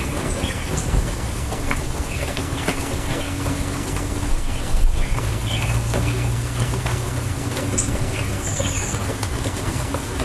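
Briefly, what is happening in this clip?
Steady rain falling, with birds calling over it: low, drawn-out cooing calls and short high chirps.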